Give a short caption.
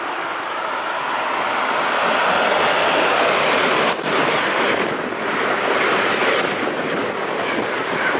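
Amtrak electric train passing at speed.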